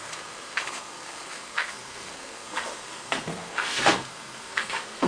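A clock ticking about once a second. Around three and a half seconds in and again near the end come rustling and short snaps as fresh bay laurel leaves are picked off a potted plant.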